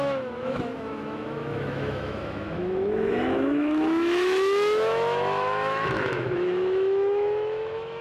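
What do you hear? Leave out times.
Sports-car engines accelerating hard away one after another, each revving up through the gears with the pitch climbing and dropping back at every upshift.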